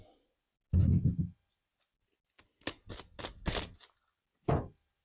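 Handling knocks of a cardboard rocket tube and its wooden guide stick on a workbench. A dull thud about a second in, a quick run of about five sharp clicks around three seconds in, and one more knock near the end.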